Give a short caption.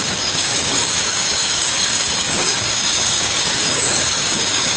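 Angle grinder with a GRAFF Black Professional diamond cutting disc running under load as it cuts through a copper-alloy rod: a steady, high-pitched whine with a hiss of cutting, without a break.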